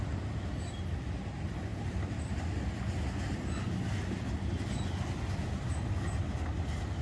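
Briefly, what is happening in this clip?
A manifest freight train's cars rolling past with a steady low rumble of wheels on rail.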